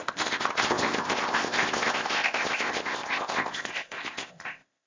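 Audience applauding: many hands clapping together, thinning to a few scattered claps and stopping just before the five-second mark.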